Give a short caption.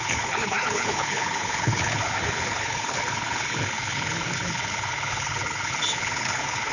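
An engine running steadily at idle, with a constant hum, under indistinct voices talking.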